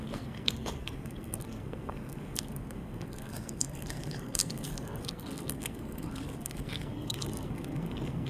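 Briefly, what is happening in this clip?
Close-miked chewing of crunchy strawberry-coated Pocky biscuit sticks.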